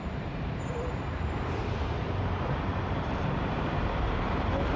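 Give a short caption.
Car driving, heard from inside the cabin.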